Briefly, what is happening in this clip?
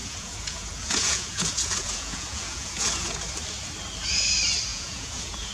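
Branches snap and knock as monkeys climb and swing on thin saplings.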